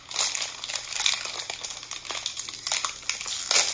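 A snack wrapper crinkling in the hands as it is unwrapped, in irregular crackly bursts, the loudest near the end.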